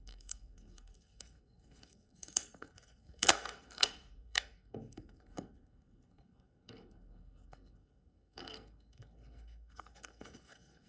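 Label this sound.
foil wrapper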